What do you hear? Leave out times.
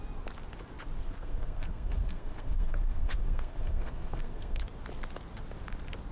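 Open-air park ambience.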